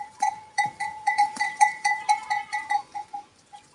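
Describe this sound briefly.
Livestock bells clinking on and off.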